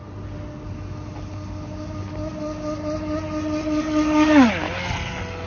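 HobbyKing FT009 RC speedboat's brushless electric motor running at speed, a steady high whine that grows louder as the boat comes closer. About four seconds in, at its loudest, a hissing rush of water joins it and the whine drops sharply in pitch, then rises again briefly near the end.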